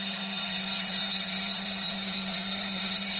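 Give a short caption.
EagleTec EA-TL1530ST4 CNC woodturning lathe turning a wooden pool cue, its saw-blade tool spinning at 18,000 rpm as it cuts the spinning blank.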